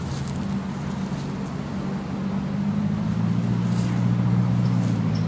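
Steady low engine hum with a slight shift in pitch about three seconds in, and a few faint clicks over it.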